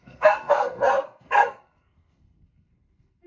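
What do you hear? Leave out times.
Dog barking in quick volleys.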